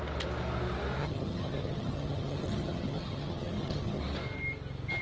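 A motor vehicle's engine running with a steady low rumble. A little past two-thirds of the way in, the rumble changes and a reversing alarm starts, a short high beep about every two-thirds of a second.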